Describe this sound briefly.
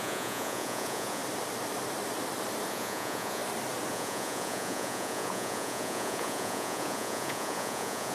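Steady rush of water from a rocky forest stream fed by a waterfall, flowing over stones.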